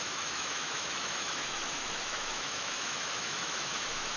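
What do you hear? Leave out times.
Rainforest stream rushing steadily over rocks and a small cascade, with a few faint crackles from a campfire.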